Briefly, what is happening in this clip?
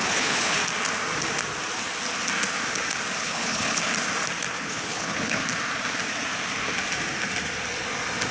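N-gauge model trains running on TOMIX canted track.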